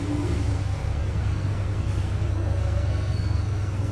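A steady low mechanical hum with no distinct events.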